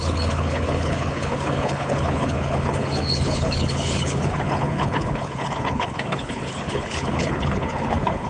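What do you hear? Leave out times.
Heavy diesel earthmoving machine engine running hard, with a steady low drone.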